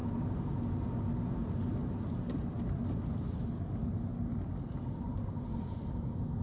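Road and engine noise inside a moving car's cabin: a steady rumble with a low, even hum.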